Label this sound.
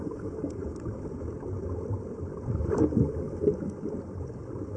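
underwater bubbles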